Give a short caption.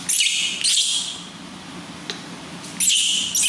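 Newborn baby macaque crying in short, high-pitched screeches.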